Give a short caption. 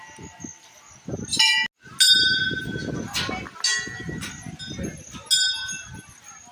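Hindu temple bells struck by hand, ringing on after each strike.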